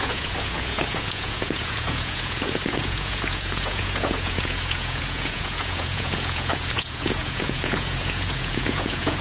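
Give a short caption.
Steady rain falling, with many separate drops ticking close by over an even hiss and a low rumble underneath.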